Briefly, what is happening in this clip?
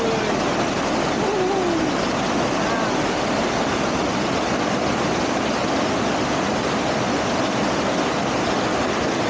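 Small waterfall cascading down granite rock slabs into a pool: a loud, steady rush of water.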